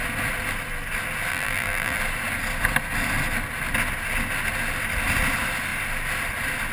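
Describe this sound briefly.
Motorcycle on the move, heard from a camera mounted on the bike.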